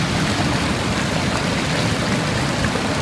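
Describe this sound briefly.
Shallow seawater washing and streaming across a flooded street and over rocks, a steady rushing hiss: coastal flooding from a very high tide overtopping onto the road.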